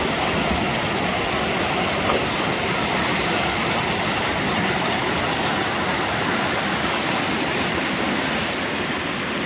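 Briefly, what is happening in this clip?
River water rushing over rocks in rapids.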